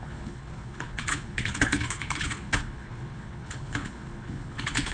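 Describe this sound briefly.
Computer keyboard typing: quick runs of keystrokes in several short bursts with pauses between.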